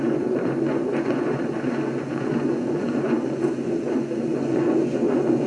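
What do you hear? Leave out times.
Steady, loud storm-wind rumble during a tornado, with a few faint crackles.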